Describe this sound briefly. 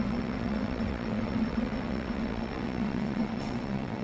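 Steady mechanical hum with a constant low drone and a soft rush of noise as a Schindler 5500 machine-room-less traction lift arrives and its doors slide open.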